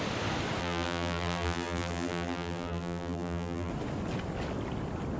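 Surf breaking and washing on the beach, a steady loud rush with wind buffeting the microphone; the hiss eases a little about halfway through.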